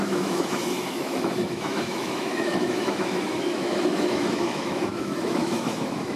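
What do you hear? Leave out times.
Intercity V set double-deck electric train running past a platform at speed, wheels clattering on the rails over a steady hum.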